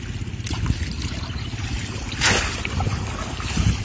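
Water splashing as bamboo polo fish traps are plunged into shallow water. There is a sharp splash about two and a half seconds in and another near the end, over a steady low wind rumble on the microphone.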